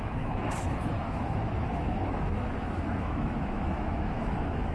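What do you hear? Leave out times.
City street traffic noise: a steady hum of cars on the road.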